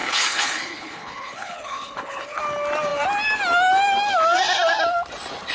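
A goat giving one long, wavering bleat lasting about four seconds, stepping up in pitch partway through. Two sharp knocks come just before it, near the start.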